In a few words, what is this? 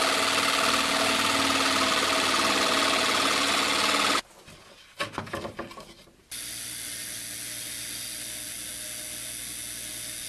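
jigsaw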